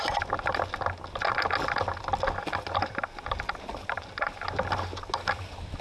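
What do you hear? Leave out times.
Rustling, crackling and crunching of a person moving through dry leaf litter and brush, with knocking and rattling handling noise from a GoPro mounted on an airsoft gun's barrel.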